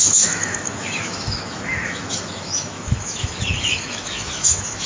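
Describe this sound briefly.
A chorus of small songbirds chirping and twittering, many short high calls overlapping without pause.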